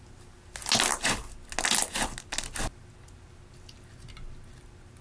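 Blue slime being stretched and folded, giving three loud bursts of crackling over about two seconds. After that, faint light ticks as fingers crumble crushed eyeshadow in a glass dish.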